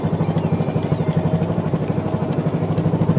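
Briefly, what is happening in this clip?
Small inboard engine of a motorised outrigger fishing boat (bangka) running steadily under way, with a fast, even chugging.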